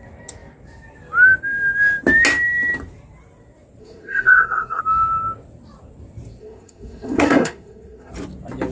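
A person whistling two short phrases of held notes, with small steps up and down in pitch. A sharp knock cuts in during the first phrase, and a louder knock about seven seconds in is the loudest sound, with a lighter one near the end.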